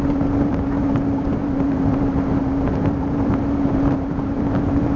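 A car driving over a gravel dirt road, heard from inside the cabin. Its engine and tyres make a steady, even rumble with a constant hum, and there are a few light clicks from the rough surface.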